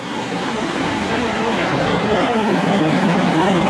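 Fire engine's diesel engine running as the truck pulls through a turn toward the listener, growing steadily louder, with a low engine hum under road noise.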